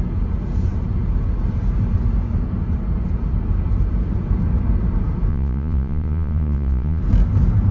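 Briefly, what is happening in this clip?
Car driving, heard from inside the cabin: a steady low rumble of tyre and engine noise.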